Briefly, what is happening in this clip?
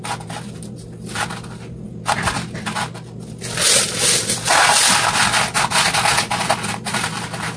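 Small stones being poured from a plastic jar and pushed around by hand on a painted canvas.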